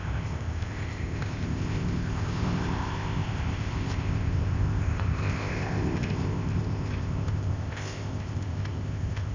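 Steady low rumble of street traffic and outdoor market background noise, with a brief sharp click near the end.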